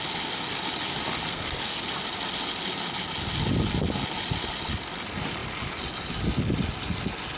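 Electric motors of a pair of Tri-ang R751 OO-gauge model locomotives running steadily with a high whine, pushing a snowplough wagon. Low rumbling buffets come about three and a half and six and a half seconds in.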